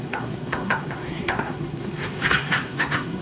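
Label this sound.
knife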